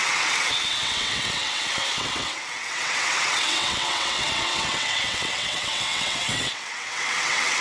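Angle grinder running with an abrasive disc grinding the rusty steel end of a hacksaw frame. It is steady and high-pitched, and the sound dips briefly twice.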